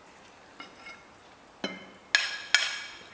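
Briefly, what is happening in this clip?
Metal spoons clinking and tapping against ceramic plates: a few faint taps.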